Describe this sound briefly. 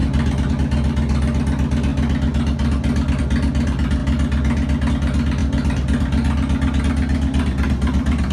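Harley-Davidson Road King's fuel-injected Twin Cam 88 V-twin idling steadily with an even, low beat. The engine has freshly replaced cam chain tensioners and lifters.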